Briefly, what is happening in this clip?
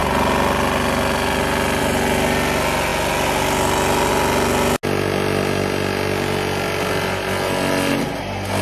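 Multipurpose crusher's motor running steadily.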